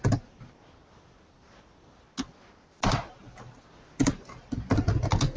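Typing on a computer keyboard: a few keystrokes at the start, a pause broken by a couple of single keystrokes, then a quick run of keystrokes over the last second and a half.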